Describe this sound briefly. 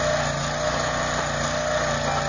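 Towable hydraulic log splitter's small gas engine running steadily at a constant speed, driving its hydraulic pump, with a steady hum.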